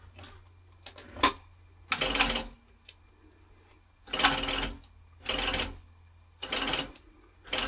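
Industrial roller-foot sewing machine stitching leather in five short runs of a few stitches each, back stitching to lock the start of the seam. A single sharp click comes before the first run.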